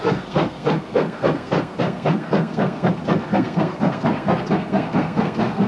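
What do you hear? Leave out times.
Steam locomotive exhaust from a passenger train being banked up the 1 in 37.7 Lickey incline, a tank engine pushing at the rear.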